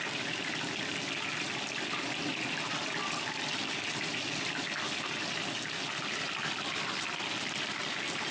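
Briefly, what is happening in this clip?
Battered fish pieces deep-frying in hot oil.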